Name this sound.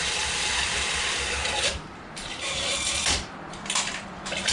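fuel nozzle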